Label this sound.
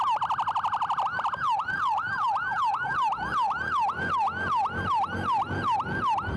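siren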